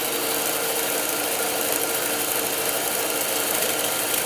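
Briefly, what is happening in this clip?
Bandsaw running steadily with its blade cutting through a thick wooden board on a bevel, a constant motor hum under the cutting noise.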